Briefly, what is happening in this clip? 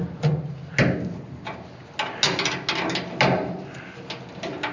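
Hand ratchet clicking in short back-and-forth strokes while loosening a 9/16 carriage bolt on a leaf-spring shackle, with a few louder metal clanks of the tools against the bolt and bracket.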